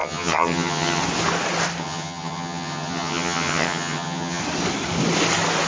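A dog gives two quick excited barks, then dogs splash and run through shallow water at the shoreline, with small waves and wind on the microphone. A steady low hum runs underneath.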